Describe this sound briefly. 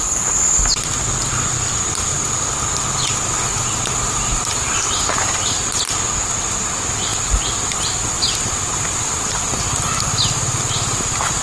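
Forest ambience: a steady high-pitched insect drone, with a small wood campfire crackling in scattered sharp pops.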